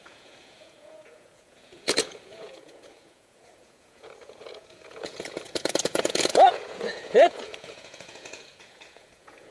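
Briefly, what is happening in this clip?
Paintball markers firing.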